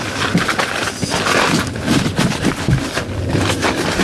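HABUTWAY folding camping cot's fabric and metal frame being pressed and handled to snap the legs into place: irregular rustling and crinkling with small scattered clicks.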